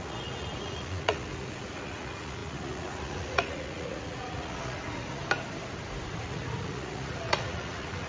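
Four sharp ticks, about two seconds apart, over a low steady background hum.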